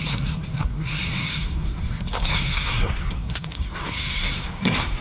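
Spinning fishing reel wound in short bursts, about one every second and a half, as a hooked bream is brought up to the boat, over a steady low hum, with a sharp click about three and a half seconds in.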